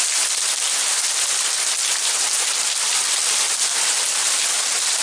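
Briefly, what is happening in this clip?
Steady heavy rain falling on a hard surface: a dense, even hiss of countless drops with a fine crackle of single splashes, holding at a constant level throughout.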